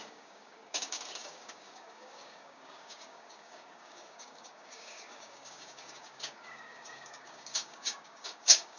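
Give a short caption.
Scattered clicks and light knocks of small metal parts being handled.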